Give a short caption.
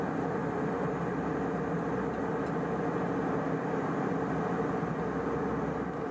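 Steady cabin drone of an Airbus A320 in cruise: engine and airflow noise heard from inside the passenger cabin.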